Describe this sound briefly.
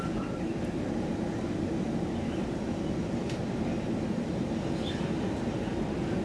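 Stockholm Metro C20 train running at speed, heard from inside the carriage: a steady, even rumble with a few faint clicks.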